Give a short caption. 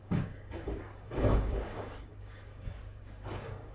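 Footsteps on a wooden floor and a string of short knocks and clatters as clothes are handled.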